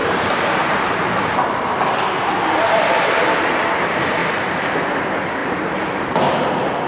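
Ice hockey game sounds in a rink: a steady wash of noise with a few sharp knocks and thuds, and indistinct voices calling out.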